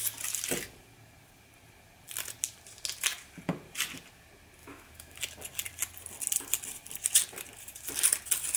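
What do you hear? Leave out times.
Foil wrappers of Reese's miniature peanut butter cups crinkling and tearing as they are peeled off by hand, in bursts with short pauses between cups.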